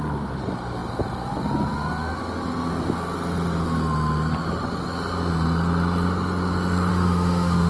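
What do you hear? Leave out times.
Kubota M6240SU tractor's diesel engine running steadily under load while working a flooded rice paddy.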